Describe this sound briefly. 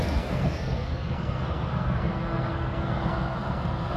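Heavy truck driving past on a highway: steady engine hum with tyre and road noise. The truck is a Mercedes-Benz Actros pulling an interlink trailer.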